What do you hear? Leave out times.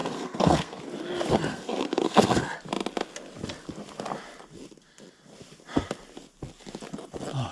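A rider hauling a fallen, loaded Honda CRF300 Rally upright on a rocky trail. Boots scuff and crunch on loose stones, the bike and its luggage knock and scrape, and he breathes hard and grunts with the effort. The sounds come in bursts.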